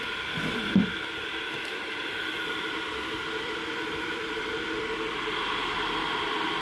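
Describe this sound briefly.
Electric kettle heating water for camomile tea, a steady hiss.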